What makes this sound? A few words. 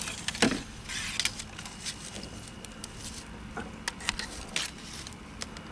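mobility scooter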